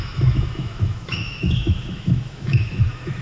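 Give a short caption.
Badminton doubles rally.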